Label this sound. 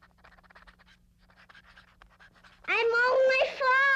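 child voice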